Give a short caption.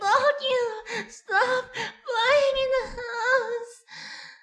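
A man's voice moaning lines of a script in a high-pitched, drawn-out way, one gliding moan after another with short breaks between them.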